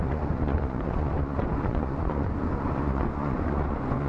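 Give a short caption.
Steady rushing wind noise on the microphone from riding a bicycle at speed, with car traffic running alongside.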